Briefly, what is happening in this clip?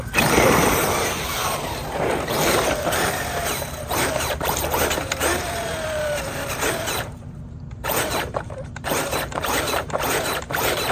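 Traxxas Sledge RC truck's brushless electric drivetrain whirring in irregular bursts as it is driven forward and in reverse while lying upside down, wheels spinning free. A dog barks now and then.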